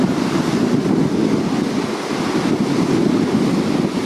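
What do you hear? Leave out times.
Ocean surf breaking and washing in a steady rush, with wind buffeting the microphone.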